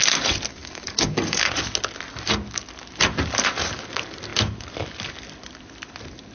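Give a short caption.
Hands stretching, folding and squeezing thick slime with small bits mixed in, giving irregular sticky crackling and popping.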